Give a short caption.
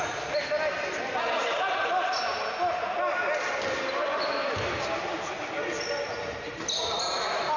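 A basketball bouncing on a hardwood court in a large hall, mixed with players' voices calling out and short high squeaks scattered through the play.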